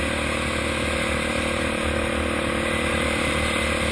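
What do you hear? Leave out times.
Motorcycle engine running at a steady cruising pitch as the bike rides along a dirt road.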